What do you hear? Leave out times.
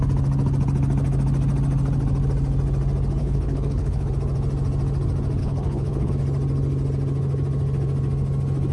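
Small helicopter's engine and rotor running steadily, heard loud from inside the cabin as it comes in low to land, with a constant low hum and a fast rotor flutter.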